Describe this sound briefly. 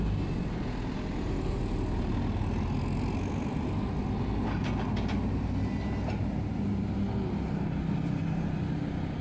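Komatsu hydraulic excavator's diesel engine running steadily, with scattered sharp knocks and clanks as the bucket works in broken road rubble.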